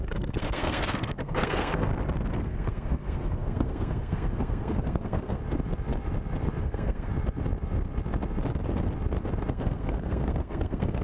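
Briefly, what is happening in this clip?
Wind buffeting the camera microphone as an outboard-powered skiff runs at speed.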